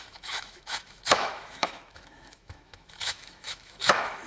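Kitchen knife slicing through a red cabbage and knocking on a wooden chopping board: about a dozen irregular cuts and knocks, the sharpest about a second in and near the end.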